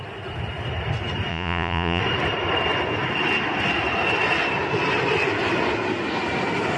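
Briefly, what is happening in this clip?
Twin turbofan engines of a Boeing 767 at takeoff power as it climbs out.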